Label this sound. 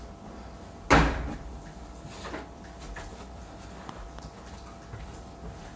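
appliance door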